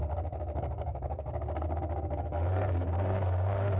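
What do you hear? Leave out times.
Demolition derby truck's engine idling, heard from inside the stripped cab.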